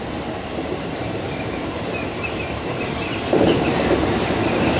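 JR East 205 series electric train running, heard from the driver's cab: a steady rolling rumble with a faint wavering high squeal from the wheels on the rails. The sound suddenly gets louder about three and a half seconds in and stays louder.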